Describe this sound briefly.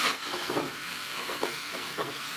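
Steel spoon stirring and scraping sautéed onions, tomatoes and herbs around a metal kadai in repeated short strokes, over the sizzle of the frying vegetables.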